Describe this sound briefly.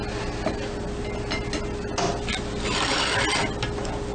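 A serving spoon scooping cooked penne out of a stainless-steel colander onto plates: scattered scrapes and light clinks.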